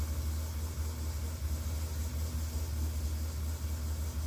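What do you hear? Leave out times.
Freshly rebuilt Dodge Viper V10 engine running at a steady idle on its first start, with no airbox fitted.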